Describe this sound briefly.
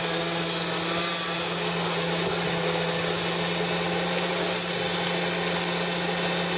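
Fiberpac 370B brash baler at work, its carrier's diesel engine and hydraulics running at a steady drone with a higher whine that wavers in pitch as the machine compresses brash into a bundle.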